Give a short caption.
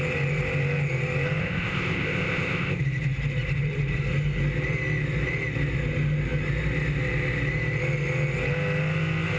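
On-board sound of a Brisca F1 stock car's V8 engine at racing speed. The pitch rises steadily as it accelerates.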